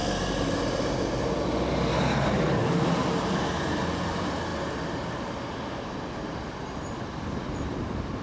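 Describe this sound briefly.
Steady city road traffic and rail-yard background noise.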